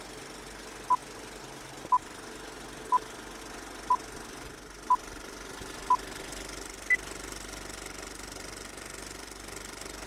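Old film projector running with a steady mechanical clatter, under a countdown leader's short beep once a second: six beeps at the same pitch, then a seventh one higher. The clatter cuts off suddenly near the end.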